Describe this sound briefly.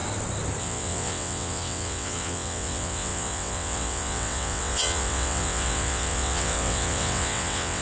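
A steady high-pitched chorus of insects runs underneath. A single sharp click.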